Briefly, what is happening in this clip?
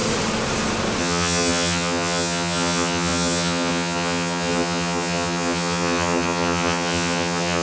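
Steady loud hum of a hydraulic die forging hammer's power unit, one low tone with its overtone over heavy machine noise.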